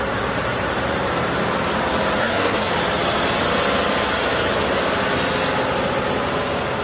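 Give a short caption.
Heavy diesel trucks and a long multi-axle heavy-haul trailer rolling slowly past, engines running steadily with a faint whine.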